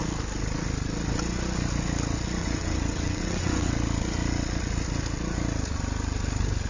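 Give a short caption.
Trials motorcycle engine running on a rough forest trail, its pitch wavering with the throttle.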